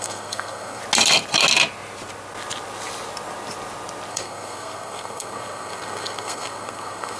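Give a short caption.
Small plastic and metal parts of a diecast model car being handled and pried apart by gloved hands: scattered clicks, snaps and short rustles at irregular intervals.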